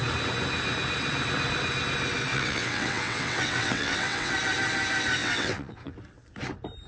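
Black+Decker cordless drill spinning a 2 1/4-inch hole saw as it chews through the plastic wall of a trash can, a steady whine for about six seconds that then stops suddenly. The drill's battery is low and the saw struggles to cut through.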